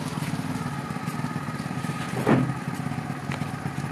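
Hero motorcycle's engine idling steadily, with one brief thump about halfway through.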